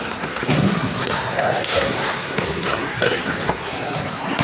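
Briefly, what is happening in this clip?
Table tennis balls clicking sharply off bats and tables, many separate hits through the stretch, over indistinct chatter from around a large sports hall.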